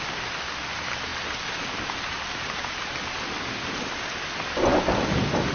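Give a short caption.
Steady rain falling throughout a thunderstorm.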